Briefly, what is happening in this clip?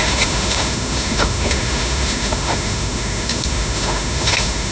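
Rustling and handling noises close to the microphone as the angler moves about in his jacket, with scattered faint clicks.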